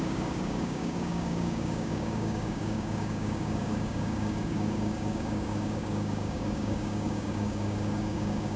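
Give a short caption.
A short alarm beep at key-on.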